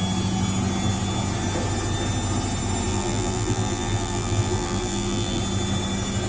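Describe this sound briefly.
Luxor WM 1042 front-loading washing machine spinning up.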